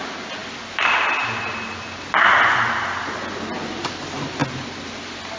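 Two sharp clacks of gateball play, a wooden stick striking a ball and balls knocking together, about a second and a half apart, the second the louder. Each rings on briefly in the hall, and two faint ticks follow near the end.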